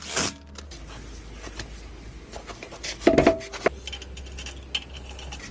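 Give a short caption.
Metal clinking, scraping and ratcheting of wheel nuts being threaded onto an alloy wheel and tightened with a socket wrench.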